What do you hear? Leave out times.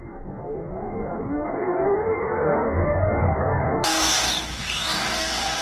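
Brushless electric motor of an Arrma Infraction RC car on an 8S system, whining up in pitch as it accelerates hard and spins its tires on asphalt.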